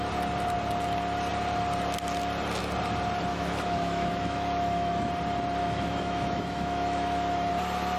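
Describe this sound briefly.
Log splitter running steadily with a constant whine and drone, while the wood cracks and splinters as the log is forced through the wedge.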